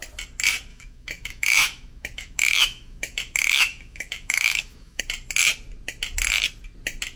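Hazetac Jigsaw balisong trainer being flipped, its metal handles clacking shut about once a second in an even rhythm, each a bright, short metallic clack with a little ring.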